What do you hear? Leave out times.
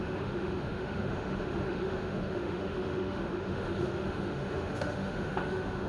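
Steady mechanical hum of a standing passenger train carriage's ventilation and on-board equipment, several even tones over a low noise bed.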